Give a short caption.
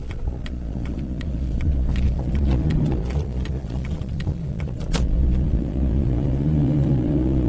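Volkswagen Polo 6N2 heard from inside the cabin while driving: a steady engine and road rumble. The engine note rises several times as the car accelerates and drops off sharply between rises. Scattered light clicks and rattles sound throughout.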